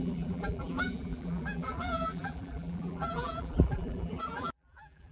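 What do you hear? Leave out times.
Geese honking over and over in short, repeated calls, several overlapping, over a low rumble.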